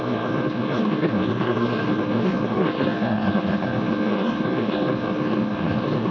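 Mumbai Monorail train running, heard from inside the car: a steady running noise with several held whining tones.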